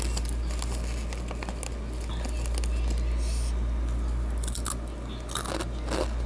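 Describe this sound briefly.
Crunching and chewing of Takis rolled tortilla chips.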